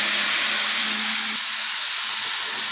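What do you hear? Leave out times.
HO-scale model diesel locomotive running around its track.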